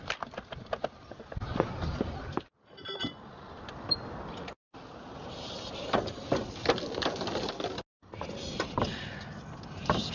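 Knocks, clunks and rattles of metal equipment being handled and set down in a car boot, then a miniature steam locomotive being pulled out of the car along a metal ramp, with scraping near the end. Short clips are cut together, with brief silent gaps between them.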